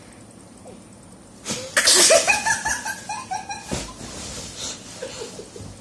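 A person bursting into laughter: a sudden loud outburst of breath about two seconds in, running straight into a quick string of high-pitched laughs that fade over about two seconds, with a few softer laughs later.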